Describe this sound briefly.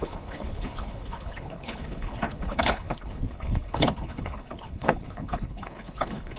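Water slapping and splashing against the wooden hull of a John Welsford Navigator sailing dinghy under way, in irregular sharp slaps, over a low rumble of wind on the microphone.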